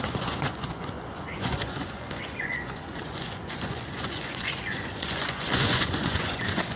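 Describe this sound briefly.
Outdoor ambience with a few short bursts of rustling noise.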